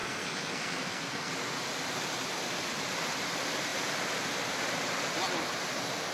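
A steady rushing hiss with no breaks or distinct events.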